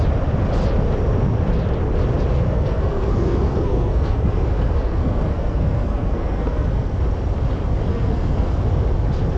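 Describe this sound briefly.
Car driving, a steady rumble of engine and tyre noise.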